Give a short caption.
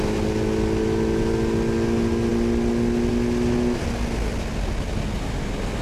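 Kawasaki Z900's 948 cc inline-four engine pulling under acceleration in a high gear.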